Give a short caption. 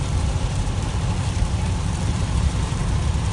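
Semi truck running at highway speed on a wet road, heard from inside the cab: a steady low engine and drivetrain rumble under an even hiss of tyres on the wet surface.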